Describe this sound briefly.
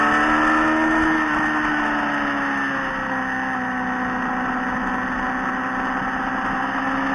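Motorcycle engine heard from on board while riding, pulling steadily with its pitch rising and falling as the throttle changes.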